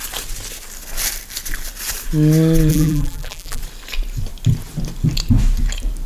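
Close-miked chewing of a Wagyu beef slider with bacon and an onion ring: irregular moist clicks and crackles of food in the mouth. A short hummed 'mmm' comes about two seconds in, and heavier chewing or biting sounds follow near the end.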